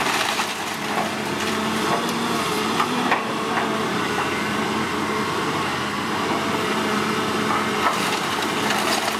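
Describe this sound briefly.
Excavator bucket tearing into a fire-charred wooden house: timber cracking and splintering and debris crashing down again and again, over the steady drone of the machine's engine.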